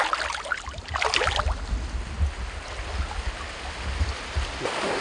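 Water splashing in shallow creek water for about a second and a half as a released fish swims off, over the steady rush of the stream.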